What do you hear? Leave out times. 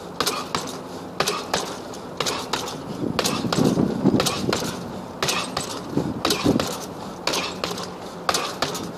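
Fists repeatedly punching a hanging heavy bag.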